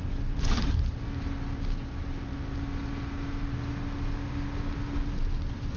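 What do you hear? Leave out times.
Steady engine hum and road rumble inside a vehicle's cab cruising on a highway.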